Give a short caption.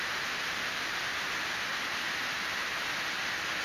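A steady, even hiss of noise that does not change, with a few faint clicks scattered through it.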